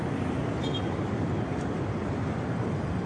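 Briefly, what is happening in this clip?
Steady road traffic noise from cars and motorbikes on the roadway below a pedestrian footbridge, a continuous rush of engines and tyres.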